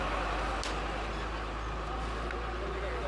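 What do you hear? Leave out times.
Busy street noise of a crowd talking over traffic.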